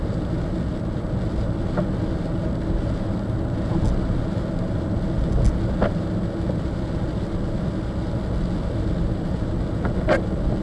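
Steady low road and engine rumble of a car driving, heard inside the cabin. A few short sharp ticks are scattered through it, the clearest near the end.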